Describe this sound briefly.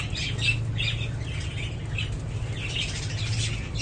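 Pet budgerigars chattering in quick high chirps and warbles, over a steady low hum.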